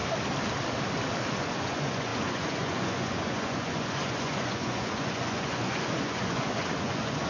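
Shallow river flowing steadily over stones, a constant even sound of running water.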